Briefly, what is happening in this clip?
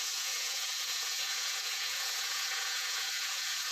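Red snapper heads deep-frying in hot oil in a wok: a steady sizzle.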